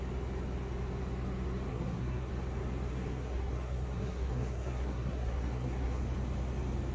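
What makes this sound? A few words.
diesel engine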